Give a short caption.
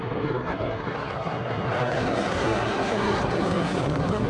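F-35 fighter jet taking off at full power.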